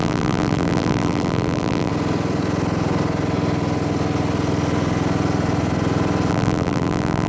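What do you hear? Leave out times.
Cub Cadet XT1 Enduro riding lawn tractor's engine running steadily as the tractor is driven.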